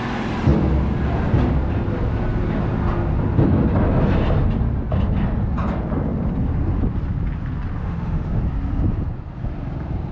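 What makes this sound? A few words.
truck engine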